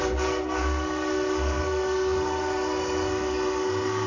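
Semi truck's air horn sounding one long steady blast for about five seconds, stopping shortly before the end, over the low rumble of the truck's engine.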